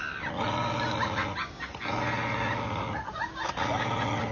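A dog vocalizing in a run of phrases, each about a second long, with short breaks between them.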